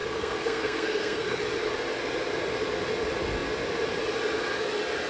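Taiff Vulcan 2500 W hair dryer running steadily on its lowest fan speed with the heat off: an even rush of air with a steady hum.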